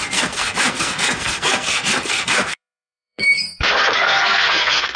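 Hand saw cutting through wood in rapid, even back-and-forth strokes for about three seconds. It stops, and after a short pause a sudden loud shattering crash follows, with a spill of fragments trailing off.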